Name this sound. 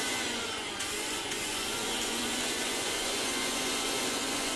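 mixer grinder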